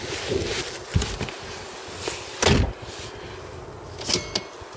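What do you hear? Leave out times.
Dodge Grand Caravan Stow 'n Go seat being folded into the floor by hand: a string of latch clicks and knocks.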